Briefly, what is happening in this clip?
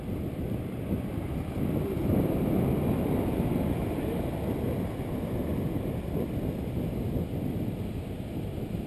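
Wind and road rumble on a bicycle's handlebar-mounted camera while riding through city traffic.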